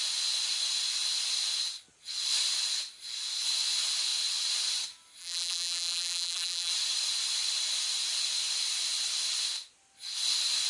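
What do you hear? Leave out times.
Compressed air hissing steadily from a trigger-type tyre-inflator gauge's air line as it pressurises an HKS adjustable wastegate actuator, with a whistling edge to the hiss.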